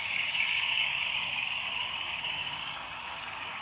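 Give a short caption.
Electric model train running along the track toward the microphone.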